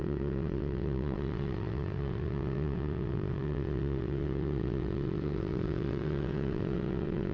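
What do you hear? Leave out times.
Yamaha XSR 155's single-cylinder engine running through an aftermarket Akrapovic-replica exhaust while riding. The engine note mostly holds steady, shifting in pitch a few times.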